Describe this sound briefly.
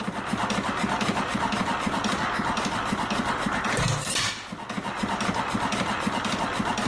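IHC 3 HP vertical screen-cooled engine running on its hit-and-miss governor.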